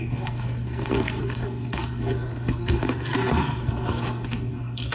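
Knife cutting through the tape along the seams of a cardboard box, a run of short scraping and crackling cuts, with sharp knocks at the start and about three and a half seconds in.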